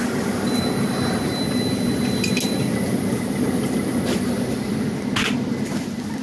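Steady low background hum of a small shop, with a faint thin high tone for a couple of seconds, a few small clicks, and one sharp click about five and a half seconds in.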